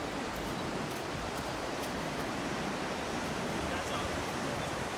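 Steady rush of ocean surf breaking on the beach, with wind noise on the microphone.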